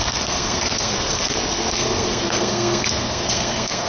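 A man's footsteps on a driveway strewn with dry leaves: faint, irregular crunches and scuffs about every half second to a second as he walks away.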